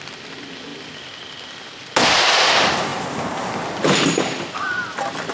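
Shotgun firing a homemade shell loaded with a giant nail: one loud blast about one and a half seconds in with a rushing tail, then a second sharp bang about two seconds later.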